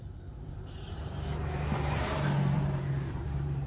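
Low engine hum that swells about a second in and fades toward the end, as of a motor vehicle going by.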